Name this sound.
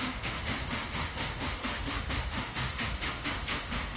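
steam locomotive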